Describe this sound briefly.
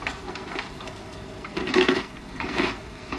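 A person chewing crunchy baked focaccia bites, mouth closed.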